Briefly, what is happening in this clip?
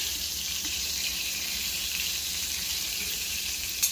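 Flour-and-cornmeal-breaded porgy fillets frying in hot oil in a skillet: a steady sizzle.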